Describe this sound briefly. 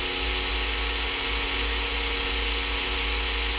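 Rans S-14 ultralight's engine and propeller droning steadily in cruise flight, with a strong fluttering low rumble of wind on the outside-mounted microphone.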